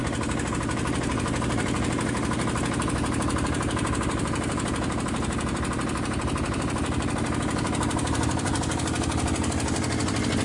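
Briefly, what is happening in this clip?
Tour boat's engine running steadily on board, a continuous low drone.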